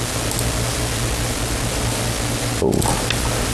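A few faint computer mouse clicks over near silence: a light pair shortly after the start and a few more near the end.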